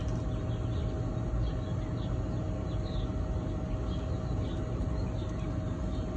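Steady background ambience with a constant hum, and faint, scattered short high chirps from small birds.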